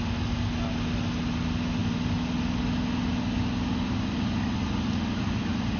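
Engine and road noise of a moving vehicle heard from inside it while cruising at steady speed: a low rumble with a steady engine hum that holds its pitch.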